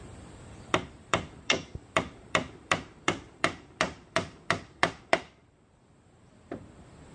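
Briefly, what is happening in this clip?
A hammer nailing wooden boards onto a plank wall.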